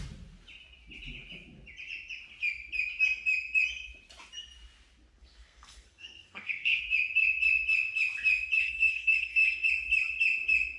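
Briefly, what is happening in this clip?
A group of ducklings peeping.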